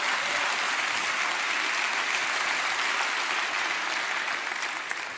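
Large congregation applauding steadily, the clapping dying away near the end.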